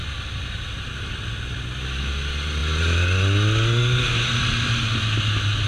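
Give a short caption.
Kawasaki ZRX1200's inline-four engine running under way over a steady rush of wind.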